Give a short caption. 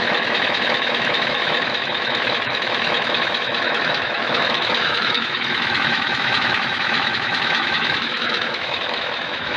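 Scania R580's 16-litre V8 diesel engine running steadily at idle.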